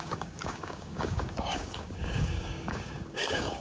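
Footsteps of a hiker walking on a dirt trail strewn with dry fallen leaves, a faint, uneven crunch of steps. Near the end there is a short rush of noise.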